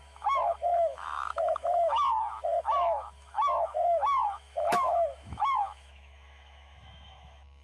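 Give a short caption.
Doves cooing, one short rhythmic coo phrase after another.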